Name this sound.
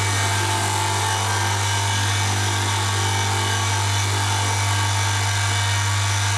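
friction tester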